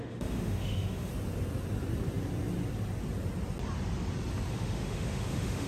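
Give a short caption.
City street traffic noise.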